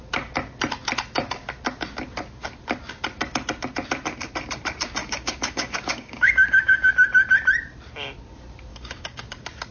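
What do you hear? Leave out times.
Pet budgerigar chattering: first a steady hum with faint ticks.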